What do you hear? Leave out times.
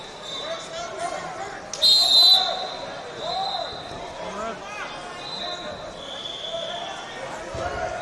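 Many voices chattering across a large hall, with short referee whistle blasts coming again and again from the surrounding wrestling mats.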